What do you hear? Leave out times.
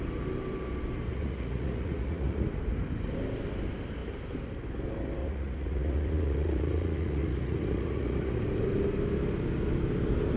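Motorcycle engine under way.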